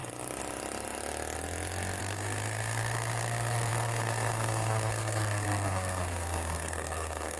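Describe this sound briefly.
Homemade single-cylinder two-stroke engine, converted from a refrigerator compressor, running on fuel squirted into its intake port.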